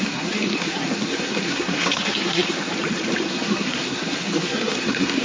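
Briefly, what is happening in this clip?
Water running and splashing steadily in a tub crowded with koi while the fish are scooped out by hand.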